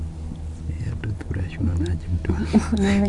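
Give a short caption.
Two people whispering to each other as they confer quietly over an answer.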